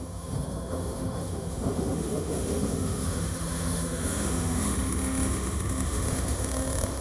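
Small kids' dirt bike engine running as the bike is ridden, growing louder from about one and a half seconds in as it comes closer.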